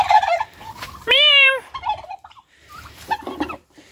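Domestic turkeys calling: a rough call at the start, then one clear, pitched call lasting about half a second roughly one and a half seconds in, with softer short sounds after.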